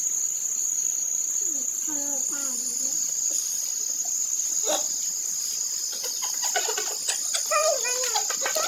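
Crickets chirring steadily, with rustling of dry straw being pulled apart and a few short calls in between, busiest near the end.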